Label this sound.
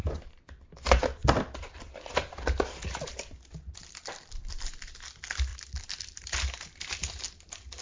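card wrapper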